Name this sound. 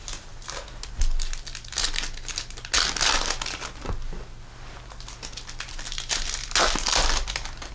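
card pack wrapper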